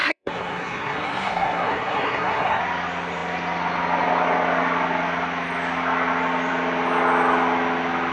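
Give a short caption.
A steady engine drone, a hum of several even tones that slowly grows louder.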